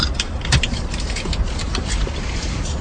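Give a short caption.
Outdoor ambience: a steady, uneven low rumble with a few scattered faint clicks.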